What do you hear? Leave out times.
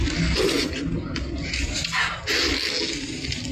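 Meat and skin being torn off a roast goose leg by hand: a run of small crackles and tearing noises.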